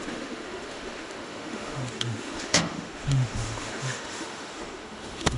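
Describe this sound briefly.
Steady rush of river water.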